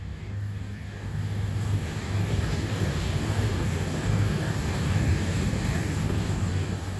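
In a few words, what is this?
train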